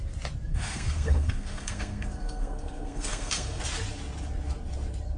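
Footsteps crunching through thick dry fallen leaves and twigs, an uneven run of rustling crunches.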